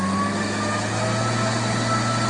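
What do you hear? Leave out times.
Off-road truck's engine running steadily at low speed as it crawls through mud and standing water, its pitch slowly rising and falling a little.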